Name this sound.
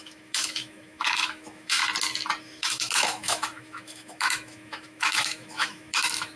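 beans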